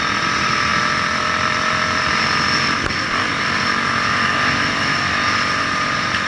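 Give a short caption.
A vehicle engine running as it drives, building up and easing off in long swells.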